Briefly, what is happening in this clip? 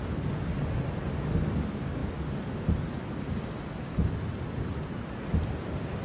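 Very heavy thunderstorm rain hitting a car's roof and windshield, heard from inside the cabin while driving: a dense, steady hiss with many dull thumps of drops.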